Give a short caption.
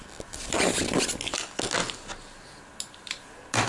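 Plastic glitter glue tubes being picked up and set down on paper: a scattered series of short clicks and knocks.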